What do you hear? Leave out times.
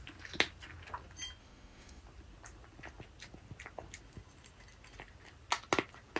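A cat crunching dry kibble: faint, irregular crunches and clicks, with a few sharper clicks among them.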